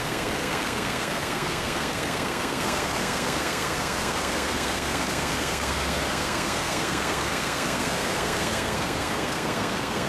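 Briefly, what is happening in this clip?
Heavy rain falling steadily: a dense, even hiss that shifts slightly in tone several times.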